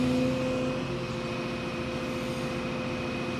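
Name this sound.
excavator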